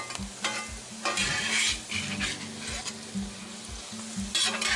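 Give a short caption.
Diced potatoes sizzling in bacon grease in a Field Company No. 12 cast iron skillet while a slotted metal spatula scrapes across the pan bottom in short strokes, turning them.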